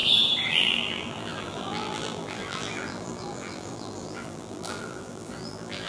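Caged red-whiskered bulbuls calling: a loud, scratchy call in the first second, then softer scattered chirps and short whistled notes.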